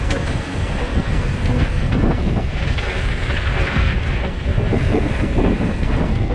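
Heavy wind buffeting the microphone of a camera on a mountain bike being ridden, with scattered knocks and rattles from the bike.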